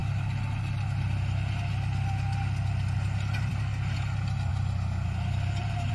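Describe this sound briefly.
John Deere tractor's diesel engine running steadily, a low, even hum, while it pulls and drives a Bharat straw baler.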